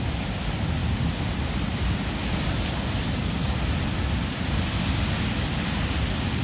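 Rough North Atlantic surf breaking and churning over rocks: a steady rushing noise, heaviest in the deep low end.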